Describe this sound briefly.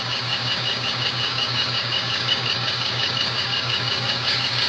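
Small electric motor and gearing of a Life-Like HO-scale 0-4-0 saddle-tank steam switcher running steadily while hauling a heavy twelve-car train of about 861 grams, with a fast, even ticking over the whir. It grows slightly louder as the locomotive comes closer.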